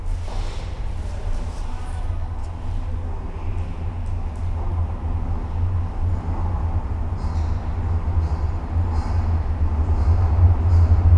klosterstr., berlin - subway station ambience
a few meters away from the previous location. trains in both directions. silent station.
Berlin, Deutschland, 21 November 2010, 18:25